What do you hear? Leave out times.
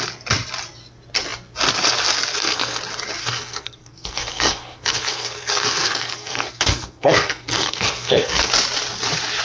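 Ziploc plastic bag crinkling and rustling in irregular bursts as graham crackers are tipped into it, with a few sharp clicks.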